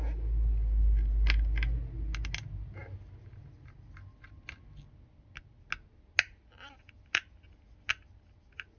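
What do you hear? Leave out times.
Small clicks and taps of tools and fingers on a smartphone's plastic frame and internal parts as it is taken apart, scattered and irregular.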